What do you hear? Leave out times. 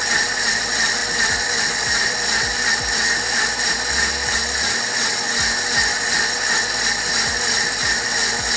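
KitchenAid Artisan K400 blender, with its 1.5 peak horsepower motor, running at speed as it blends whole green apples, spinach and ice into a smoothie.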